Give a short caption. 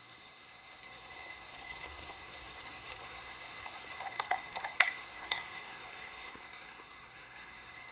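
A few knife chops on a cutting board.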